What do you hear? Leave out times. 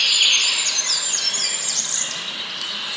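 Birds singing in a forest.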